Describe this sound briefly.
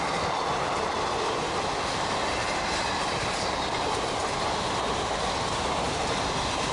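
Express train's passenger coaches passing at speed.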